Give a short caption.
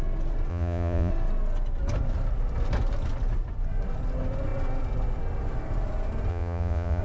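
Skid steer's diesel engine and hydraulics heard from inside the cab.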